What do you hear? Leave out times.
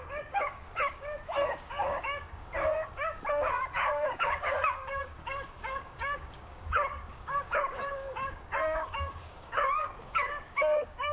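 A pack of beagles baying in chorus, many short overlapping bays and yelps one after another without a break: the dogs are in full cry running a cottontail's scent trail.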